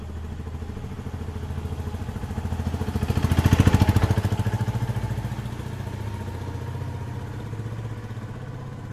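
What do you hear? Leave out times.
Auto rickshaw driving past.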